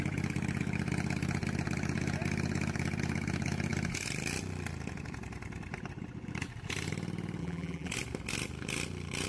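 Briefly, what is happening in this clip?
Lawn tractor's 25-horsepower Kohler engine running, its speed rising and falling as it is revved.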